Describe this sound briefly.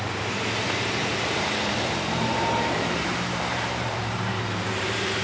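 Diesel locomotive approaching slowly.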